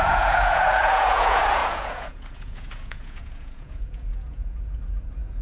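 Car tyres screeching in a skid for about two and a half seconds, cutting off suddenly, followed by a low steady rumble from the car.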